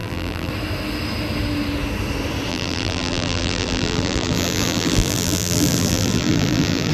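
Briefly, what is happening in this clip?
Electric multiple unit drawing into the platform, its rumble and wheel noise growing steadily louder as the carriages roll past.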